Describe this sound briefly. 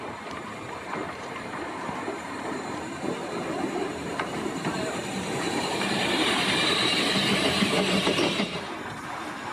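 Narrow-gauge saddle-tank steam locomotive Winifred running light past the carriages.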